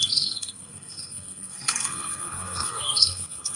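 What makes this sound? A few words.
bird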